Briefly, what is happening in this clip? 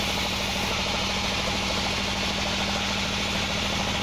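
Band sawmill running steadily while its blade cuts wadang wood into boards: a constant machine hum with an even, hissing saw noise over it.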